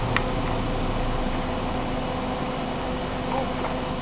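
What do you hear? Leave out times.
Steady road rumble from rolling down asphalt, with a faint constant hum under it and two light clicks.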